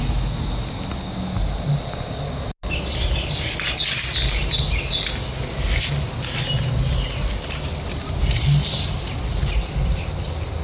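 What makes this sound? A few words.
chirps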